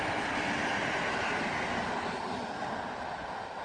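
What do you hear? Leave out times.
An EP09 electric locomotive hauling passenger coaches approaches, passes close by and draws away.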